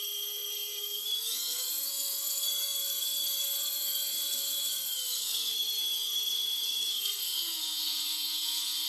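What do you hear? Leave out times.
Brushless quad motor spinning on the bench with a high whine, run up through different RPMs to check it for vibration.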